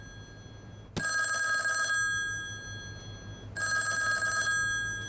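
Old telephone's electric bell ringing with an incoming call: two rings of about a second each, roughly two and a half seconds apart, each with a fast metallic rattle.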